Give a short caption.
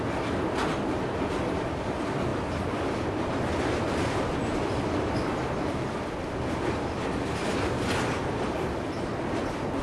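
A passenger train's wheels running over a steel truss railway bridge, heard at an open coach door: a loud, steady rumble with occasional sharp clacks.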